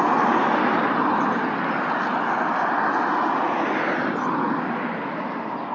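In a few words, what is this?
vehicle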